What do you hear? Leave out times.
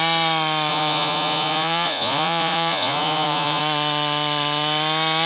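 New West 588 two-stroke chainsaw cutting into a teak trunk at high revs.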